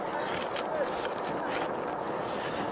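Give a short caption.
A steady rushing noise, with faint, brief snatches of voice a few times.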